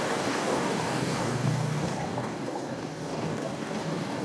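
A small outboard motor's steady hum cuts off at the start, leaving water trickling and lapping against the boat's hull, with a brief low hum about one and a half seconds in.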